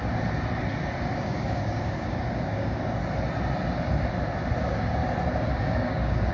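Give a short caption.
Approaching GE diesel freight locomotives, a CN ES44DC and C44-9W, running with a steady low rumble that slowly grows louder as the train nears.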